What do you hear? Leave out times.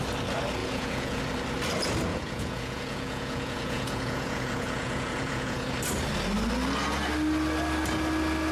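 Diesel engine of a WhiteGMC WXLL rear-load garbage truck idling.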